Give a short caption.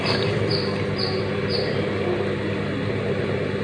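Covered pot of chicken gravy simmering on a gas stove under a glass lid.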